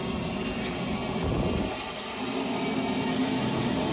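Telescopic dump-trailer hoist lowering the raised bed under gravity, with a steady hiss of hydraulic fluid returning through the lowering valve. A faint hum joins it past the halfway point.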